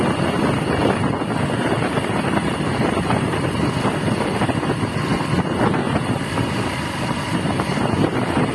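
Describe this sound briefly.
Steady wind rush and road noise from a moving vehicle.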